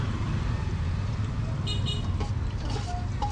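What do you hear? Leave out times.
Steady low engine rumble of road traffic.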